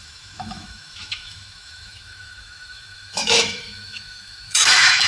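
Utensil noises in a frying pan: a few light knocks, then a clatter about three seconds in. The loudest sound is a sharp metallic clatter with a short ring about four and a half seconds in, as the stainless steel Magic Cooker lid is set onto the pan.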